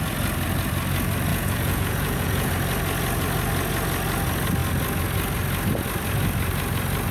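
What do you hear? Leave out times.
Massey Ferguson 168 tractor's four-cylinder Perkins diesel running steadily.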